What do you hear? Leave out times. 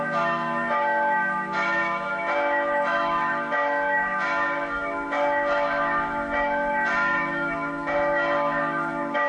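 Two church tower bells.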